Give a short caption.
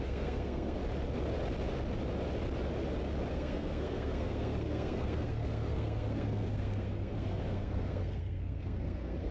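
2005 Suzuki SV650's 645 cc V-twin engine running while riding at speed, heavy wind rushing over the microphone.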